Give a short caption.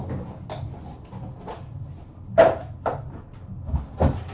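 A small cardboard box being opened and trading cards handled: a run of sharp clicks and knocks with some rustling.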